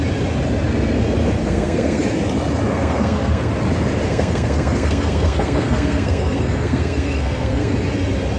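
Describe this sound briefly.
BNSF freight train of covered hopper cars rolling past at close range: a steady, loud rumble of steel wheels on the rails.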